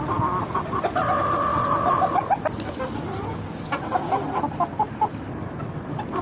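Chickens clucking: one drawn-out call held for about a second and a half, ending in a few sharp notes, then a run of short clucks.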